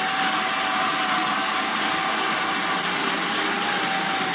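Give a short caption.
TT-scale model train running on an analogue layout: the locomotive's small electric motor gives a steady whine that wavers slightly in pitch, over a rolling hiss of wheels on the track.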